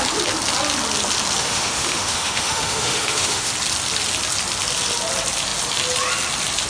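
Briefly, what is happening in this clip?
Heavy rain falling steadily, a dense even hiss of drops hitting the balcony floor and the surroundings.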